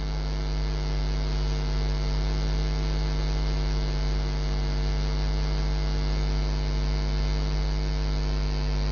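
Loud, steady electrical mains hum: a low drone with a dense, buzzy stack of overtones that does not change.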